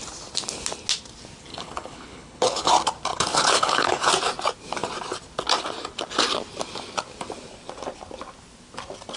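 Small plastic eye-drop bottles being handled and swapped on a desk: a few sharp clicks early on, then a stretch of rustling and clicking from about two and a half to six and a half seconds in.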